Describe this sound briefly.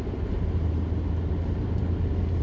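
Pickup truck driving on a city highway, heard from inside the cab: a steady low rumble of engine and tyre noise.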